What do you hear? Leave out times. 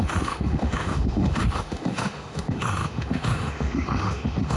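Six-year-old hunter horse cantering under saddle over fences in a sand arena.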